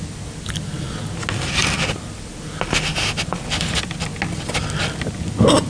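Close-miked eating sounds: chewing and wet mouth smacks, with a few sharp clicks from chopsticks picking food from a plastic tray. The loudest smack comes about a second before the end.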